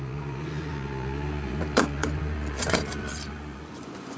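A steady low mechanical hum that fades away near the end, with a few light metallic clicks about two and three seconds in, like small tools handled at the open valve gear of a cold GY6 scooter engine.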